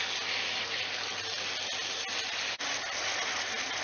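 Freshly added raw chicken pieces sizzling steadily in hot oil in a frying pan as they are stirred.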